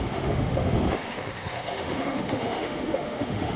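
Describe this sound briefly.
Level-crossing warning alarm sounding steadily while a freight train approaches.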